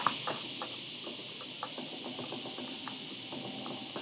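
Steady background hiss with a few faint small clicks, the sharpest about a quarter second in and another about three seconds in, from wires and a plastic screw-terminal connector block being handled.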